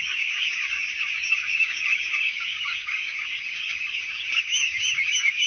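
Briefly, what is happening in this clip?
A huge flock of young domestic ducks calling all at once: a dense, continuous chorus of high-pitched overlapping calls.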